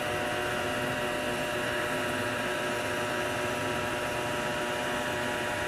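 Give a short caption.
Electric drive motors and gearing of a P&H WP12 welding positioner running as the table is power-tilted, a steady hum with several whining tones. Several sharp knocks break it.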